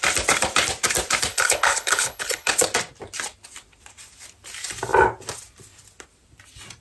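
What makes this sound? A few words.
playing cards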